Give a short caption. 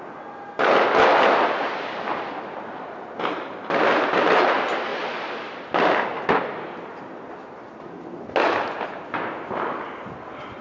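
Fireworks going off.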